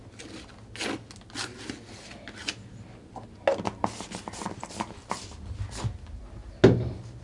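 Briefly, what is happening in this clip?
Irregular taps, knocks and scrapes as paint jars and brushes are picked up, set down and worked on a cluttered painting table, with a few sharper knocks standing out.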